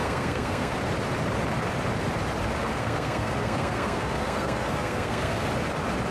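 Wind rushing over the microphone of a camera moving along the beach: a steady, even rush with low buffeting.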